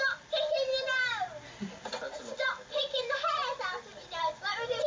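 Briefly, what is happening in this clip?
Indistinct chatter of children's and adults' voices, played back through a television's speaker.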